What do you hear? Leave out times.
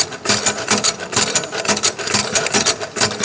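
A kinetic machine sculpture of aluminium linkages, threaded brass rods and wooden frames running.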